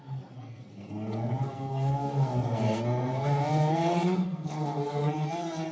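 Rally car engine revving hard as the car accelerates past, its pitch wavering up and down with the throttle. The engine dips briefly about four seconds in, picks up again, then cuts off suddenly near the end.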